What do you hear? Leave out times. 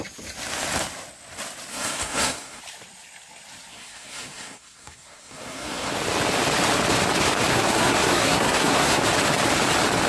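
Scattered sharp knocks and clicks.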